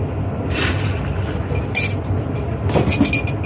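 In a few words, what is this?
spoon and glass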